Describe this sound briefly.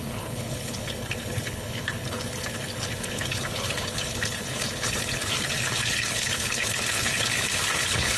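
Chopped garlic and fresh red chillies sizzling in hot oil in a nonstick frying pan, stirred with a spatula that scrapes and ticks against the pan now and then.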